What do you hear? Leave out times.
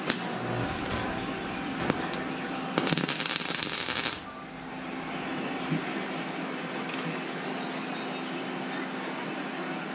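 Electric arc welding on a steel cart frame.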